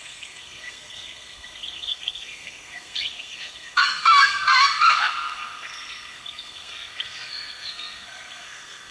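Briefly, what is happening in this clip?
Early-morning birdsong: many small birds chirping steadily.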